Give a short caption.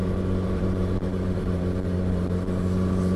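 Sport motorcycle engine, the rider's Yamaha R6, pulling at speed.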